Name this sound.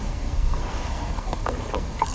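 fish splashing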